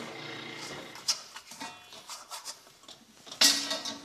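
Kitchen handling noises while water is measured out: containers and utensils knocked, rubbed and set down, the loudest a short clatter about three and a half seconds in.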